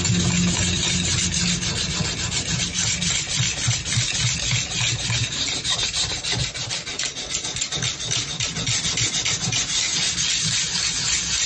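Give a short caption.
Abrasive sanding block worked by hand over the rusty steel face of a small anvil, fast back-and-forth scraping strokes.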